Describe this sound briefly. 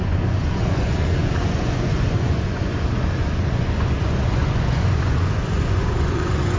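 Steady street traffic noise with a constant low rumble and no distinct single events.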